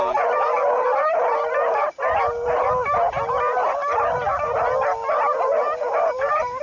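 A pack of beagles baying together on a rabbit's track, many overlapping long calls without a break.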